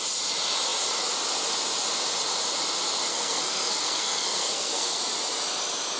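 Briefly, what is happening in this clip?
Gas brazing torch flame hissing steadily as it heats cast iron and melts a flux-coated brazing rod into the joint. The gas is set too high, by the welder's own later account.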